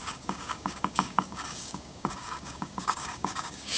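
Pencil writing on lined notebook paper: faint, quick scratching strokes, several a second.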